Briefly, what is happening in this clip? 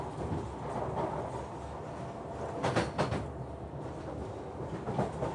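Cabin noise of an SMRT C151 Kawasaki metro train under way: a steady rumble of wheels on rail.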